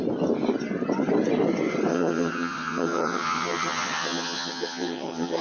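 Electric ducted-fan jet model (a Freewing Yak-130 with a 70 mm EDF) flying by, its fan whine sliding gently down in pitch as it passes, with faint voices underneath.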